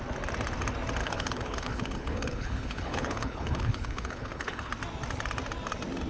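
Mountain bike ridden along a dirt singletrack: tyres running over dry packed dirt with a rapid ticking rattle, wind rumbling on the handlebar-mounted microphone, and sharp knocks from trail bumps about three and a half seconds in and just before the end.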